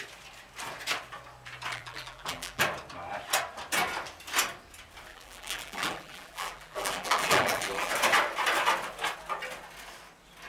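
Steel window frame knocking and scraping against the brick opening as it is pushed into place, a run of sharp knocks with a longer rasping scrape about two-thirds of the way through.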